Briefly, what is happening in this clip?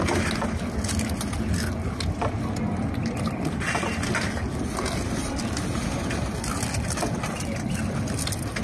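Potato wafers being crunched and chewed, with scattered sharp crackles and clicks.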